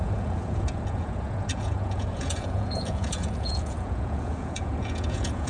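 Steady low motor hum, with scattered light clicks and rattles over it and a few brief high pips.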